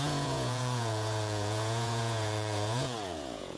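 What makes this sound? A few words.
chainsaw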